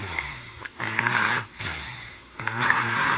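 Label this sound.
snoring baby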